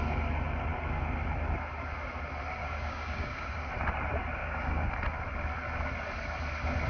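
Fishing trawler's inboard diesel engine running steadily, a low rumble.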